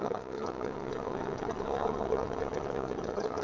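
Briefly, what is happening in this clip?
Rain falling on a car's roof and windscreen, a dense steady patter of many small drops, over a low steady hum.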